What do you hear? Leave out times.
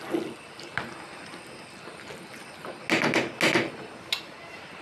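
Scattered light clicks and knocks over a faint hiss.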